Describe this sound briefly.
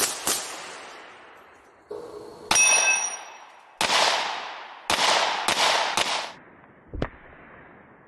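Glock pistol gunshots fired at targets: single shots and quick strings, irregularly spaced, some with long decaying tails. A steel target plate rings after some of the hits.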